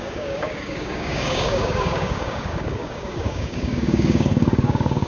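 A small motor vehicle's engine running close by, getting much louder about two-thirds of the way in and staying loud.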